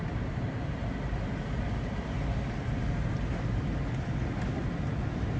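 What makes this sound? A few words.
car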